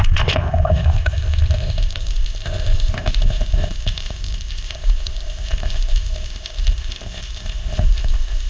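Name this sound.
water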